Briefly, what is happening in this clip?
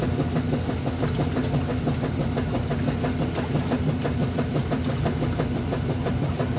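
Top-loading washing machine running, a steady hum with a low drone.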